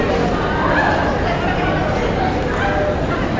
Gal Bordelaise, Bordeaux, France - Gal Bordelaise
Gal Bordelaise ambiance, atmosphere, street
Captation ZOOMH6
11 August 2022, 15:00